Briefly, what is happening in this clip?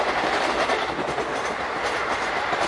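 Electric locomotive's horn on an Indian Railways express: a short blast.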